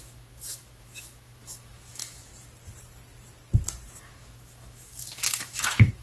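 Soft paper rustling, a light knock about three and a half seconds in, then about a second of scratchy rubbing as a glue stick is worked across a small paper cut-out, ending in another light knock.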